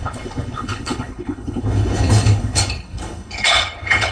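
Hands pressing and tucking a raw pastry crust over a pie dish, the dish knocking and shifting on a stone countertop, with a sharp clink near the end.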